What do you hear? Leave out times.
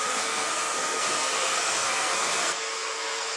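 Steady rushing noise with a constant hum, as ICE high-speed trains pass slowly through a station. The noise swells slightly.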